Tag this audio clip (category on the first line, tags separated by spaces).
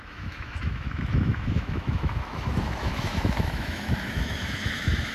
Soundscapes > Urban
traffic vehicle